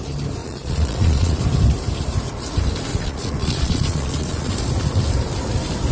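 Water gushing steadily as fresh mortar is washed off brickwork and the stonework below, with wind rumbling on the microphone.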